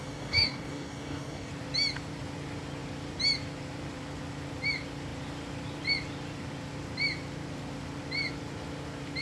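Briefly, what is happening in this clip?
A hawk calling over and over.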